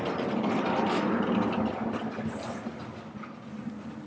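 Vertically sliding chalkboard panels pushed by hand, rumbling along their tracks as they pass each other. A steady rolling noise with a low hum fades away over the second half.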